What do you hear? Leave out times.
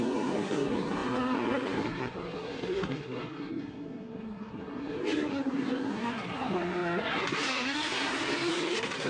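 Turbocharged LS V8 drift car engine held high in the revs with tyres screeching as the car slides through the corners.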